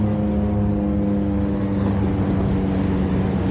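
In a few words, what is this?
engine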